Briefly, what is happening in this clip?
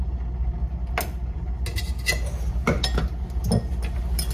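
A metal spoon clinking and scraping against a glass bowl as thick sesame dressing is spooned into it: a run of light clicks.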